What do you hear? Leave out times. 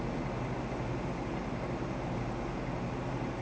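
Steady background hum and rumble of noise with no distinct events.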